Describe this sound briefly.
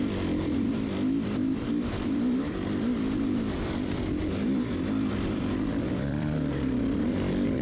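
Dirt bike engine running under way, its pitch rising and falling with the throttle.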